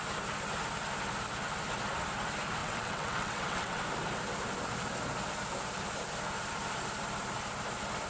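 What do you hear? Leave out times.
Engine-driven corn sheller running steadily under load: a loud, even mechanical din from the engine and the threshing drum as cobs are fed in and shelled.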